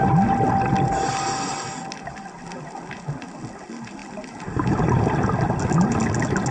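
A scuba diver breathing underwater, picked up by the camera: a short hiss of breathing in through the regulator, a pause, then the rumbling, bubbling rush of exhaled air from about five seconds in.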